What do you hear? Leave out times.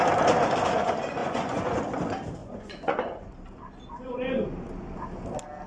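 Clay roof tiles clattering, cracking and scraping against a metal tank as it is hoisted up out of the roof.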